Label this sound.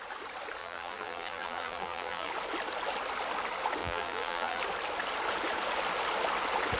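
water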